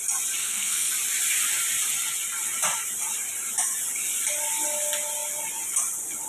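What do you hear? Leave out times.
Sliced onions sizzling in hot oil in a non-stick wok while a spatula stirs them, knocking against the pan five or so times.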